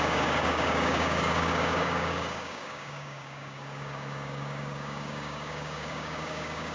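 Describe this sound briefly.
A heavy vehicle's engine running.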